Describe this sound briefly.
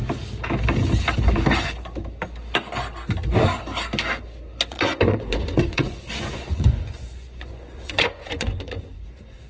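Braided water supply hoses and hands rubbing, scraping and knocking against a plywood sink cabinet and its pipe fittings, with many irregular clicks and scrapes.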